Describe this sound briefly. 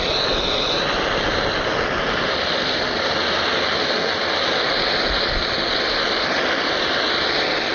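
Handheld gas blowtorch on a canister, running with a loud, steady rushing hiss as its flame is held against a laptop's plastic case.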